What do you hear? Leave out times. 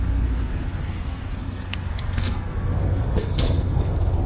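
Steady rumble of wind on the microphone and road noise from a bicycle ride, with city traffic in the background.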